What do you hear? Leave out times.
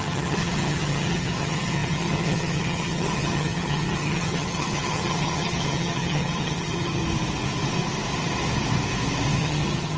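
Airflow rushing over the canopy and fuselage of an engineless Duo Discus glider in flight, heard inside the cockpit as a loud, steady rush. A faint tone wavers up and down at times.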